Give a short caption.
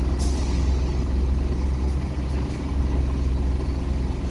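Scania NewOmnicity city bus driving, heard from inside the passenger cabin: a steady low engine and running hum whose pitch rises and falls as the bus changes speed.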